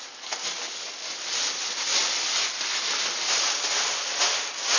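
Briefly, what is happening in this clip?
Clear plastic bag crinkling and rustling in irregular bursts as it is pulled off a computer case.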